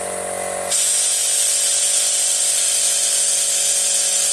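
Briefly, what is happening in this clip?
Small electric air pump running steadily, its motor humming under a strong rush of air as it inflates a large inner tube and pool floats.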